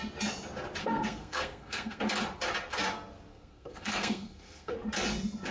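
Metal parts clattering and clinking as they are handled: a string of irregular sharp knocks and clicks, with a short lull about three seconds in.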